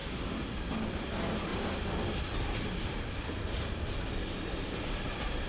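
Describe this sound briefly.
Container freight train's wagons rolling past on the rails in a continuous rushing rumble, with faint high-pitched whining tones over it.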